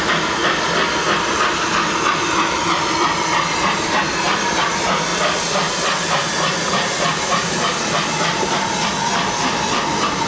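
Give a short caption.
BR Standard Class 2MT 2-6-0 steam locomotive no. 78019 pulling away with a goods train.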